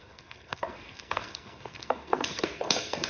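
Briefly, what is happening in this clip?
A dog crunching and chewing dry treats.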